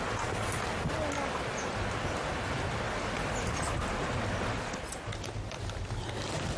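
Rustling and scraping with scattered knocks as soldiers in loaded packs haul themselves up a steep, wet forest slope on a climbing rope, their boots and gear brushing and striking rock and undergrowth.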